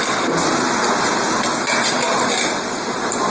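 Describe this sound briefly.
A spoon clinking and scraping inside a tin can of beef stew as it is eaten straight from the can, with a few sharp clicks scattered among quieter eating sounds.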